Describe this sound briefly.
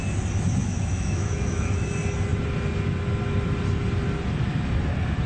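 Kinki Sharyo SLRV light-rail car running along the track, heard from inside the car: a steady rumble of wheels on rail with a thin whine from the traction motors on top.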